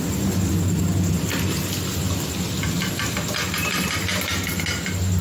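Boiled dried peas poured from an aluminium pressure cooker into a pan of gravy, heard as a run of sharp clicks and knocks of the cooker against the pan about two and a half to four and a half seconds in, over a steady low hum.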